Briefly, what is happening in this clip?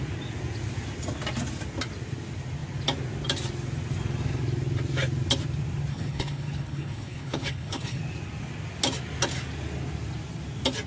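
Metal spatula scraping and clanking against a steel wok, many sharp knocks throughout, as vegetables and instant noodles are stir-fried over a gas flame, with some sizzling and a steady low rumble underneath.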